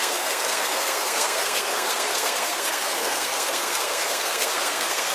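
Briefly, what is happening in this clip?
Steady rain falling: a dense, even hiss of countless small drops that holds level without pause or change.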